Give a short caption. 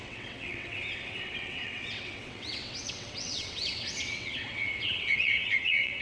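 Small birds chirping.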